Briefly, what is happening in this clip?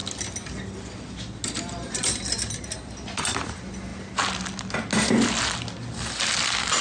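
Metal key blanks clinking and jingling as they are handled and hung on pegboard display hooks.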